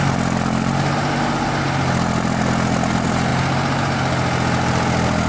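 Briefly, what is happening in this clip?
Mahindra tractor's diesel engine running steadily.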